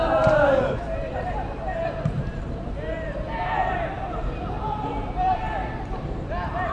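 Distant voices shouting and calling to each other across a football pitch, short rising and falling calls throughout, with a couple of faint thuds.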